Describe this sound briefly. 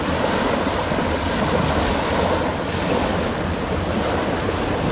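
Small waves lapping and breaking on a pebbly river shore, with a steady wash of wind.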